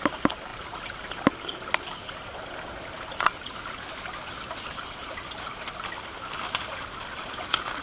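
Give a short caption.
Shallow creek trickling faintly, with scattered sharp snaps and crackles of footsteps on dry leaves and twigs.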